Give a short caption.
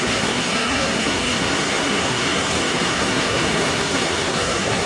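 Ming Da four-head CNC mortising machine running, its four high-speed spindles whining steadily as they cut mortises into wooden chair slats.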